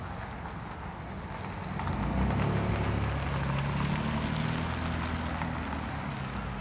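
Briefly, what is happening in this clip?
A car driving past close by over a steady hum of street traffic.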